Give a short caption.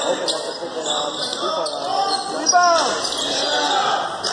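A basketball being dribbled on a hardwood gym floor, with players' and spectators' voices calling out throughout.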